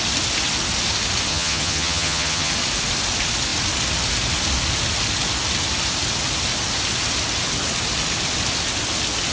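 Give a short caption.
Torrential Hurricane Harvey rain pouring down steadily, with water streaming off the edge of a balcony roof.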